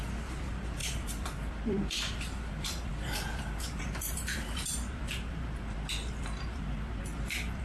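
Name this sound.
cutlery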